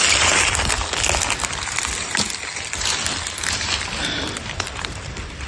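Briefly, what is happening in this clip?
Dry leaf litter rustling and crackling as a hand picks through it.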